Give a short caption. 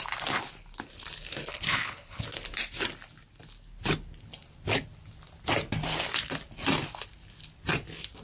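A large mass of glossy slime mixed with small beads, kneaded and stretched by hand: a run of irregular sticky pops and crackles as it is squeezed and pulled apart, with brief pauses.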